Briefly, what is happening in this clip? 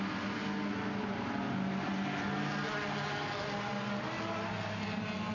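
A pack of dirt-track stock cars racing together, several engines at once, their pitches rising and falling against one another as the cars go through the turn.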